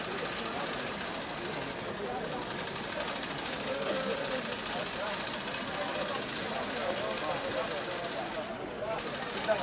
Unnamed Road, Ségou, Mali - outdoor sewing in Segou
outdoor sewing in Segou
11 December